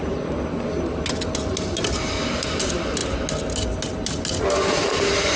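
Pieces of plywood charcoal clinking and clicking against each other as they are handled and rummaged by hand, an irregular run of light sharp taps that becomes a busier rustle near the end.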